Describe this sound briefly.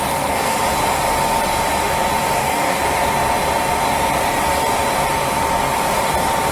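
Spray tanning equipment running without a break: the turbine that feeds a hose-fed spray tan gun and a handheld drying blower. It is a constant rush of air with a steady whine over it.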